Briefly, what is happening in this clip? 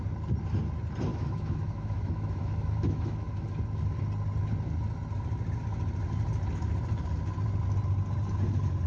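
Diesel engines of a JCB backhoe loader and tractors running steadily while the backhoe digs and loads soil into a tractor trailer.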